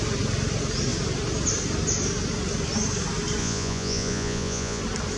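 Forest ambience: short, high chirps that rise in pitch repeat about once a second over a steady low rumble, with a couple of clicks near the end.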